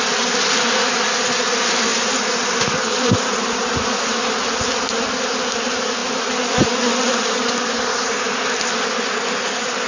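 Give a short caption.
Many honeybees buzzing in a steady hum at a wooden hive entrance, robber bees among them trying to get into the hive.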